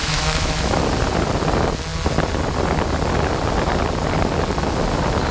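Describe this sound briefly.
On-board sound of a camera drone's motors and propellers: a steady hum.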